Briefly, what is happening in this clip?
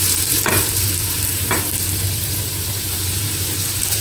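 Butter sizzling and foaming in a frying pan around gram-flour-batter-coated bread slices, dying down gradually.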